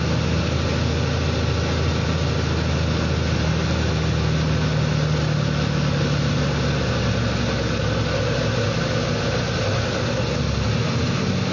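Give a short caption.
Truck engine running steadily while driving, heard from inside the cab, its note shifting a little now and then with road speed.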